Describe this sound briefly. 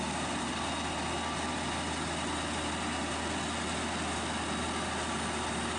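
Kubota diesel engine of a homemade crawler rotary tiller running steadily under load as the machine tills.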